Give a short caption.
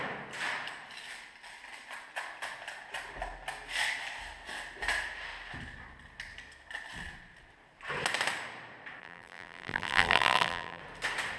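Footsteps, scuffs and gear knocks on a gritty, debris-strewn floor.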